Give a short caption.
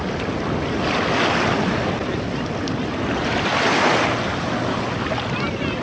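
Shallow sea water washing in small waves.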